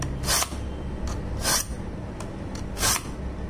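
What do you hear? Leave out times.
A kitchen knife blade drawn through the slots of a countertop pull-through knife sharpener.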